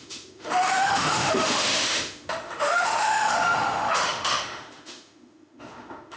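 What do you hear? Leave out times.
Steel sectional garage door pulled down by hand, its rollers rumbling and scraping along the tracks in several separate pushes.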